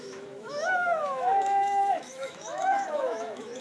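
A mourner wailing aloud in grief: a crying voice in long drawn-out phrases that rise and fall in pitch, with a held note in the middle.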